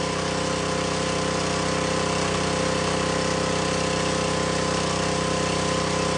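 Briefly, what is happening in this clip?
Pressure washer running steadily, its motor note held over a hiss of spray.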